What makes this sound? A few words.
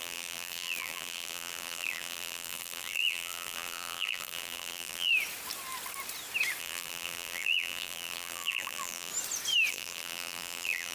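animal calls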